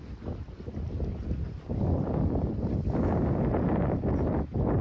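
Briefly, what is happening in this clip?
Wind buffeting the microphone aboard a moving tour boat, over a steady low rumble.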